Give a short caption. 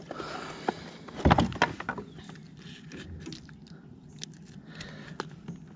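Scattered small clicks and knocks from handling a just-caught largemouth bass and tackle in a plastic kayak.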